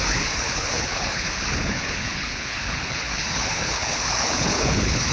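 Seljalandsfoss waterfall pouring into its plunge pool, a loud, steady rush of falling water heard from behind the falls, with wind buffeting the microphone in low gusts that swell near the end.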